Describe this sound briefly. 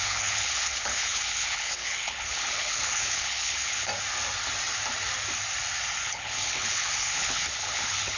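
Chicken, potatoes and onions sizzling as they dry-roast in a non-stick wok with no oil or water, while a steel spatula stirs them, scraping and clicking against the pan. The hiss is steady, broken by many small clicks.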